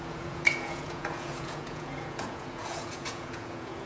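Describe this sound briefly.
Slotted metal spatula clinking and scraping against a steel pot while stirring vermicelli in hot sugar syrup, a handful of scattered clinks.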